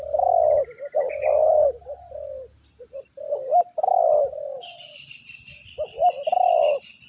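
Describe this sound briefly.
Spotted doves cooing over and over in short repeated phrases.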